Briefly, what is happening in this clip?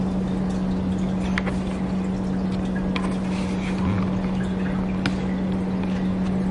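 Steady low hum over an even hiss, with a few light clicks and taps scattered through it.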